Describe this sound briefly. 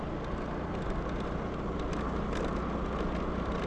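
Honda scooter engine running steadily while riding at around 20 km/h, with road noise.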